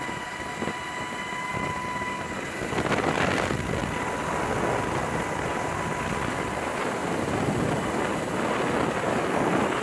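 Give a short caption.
MH-60S Sea Hawk helicopter running in flight, its rotor and engine noise heard from inside the cabin with the door open, with wind rushing past the microphone.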